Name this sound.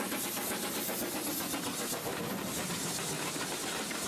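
steam train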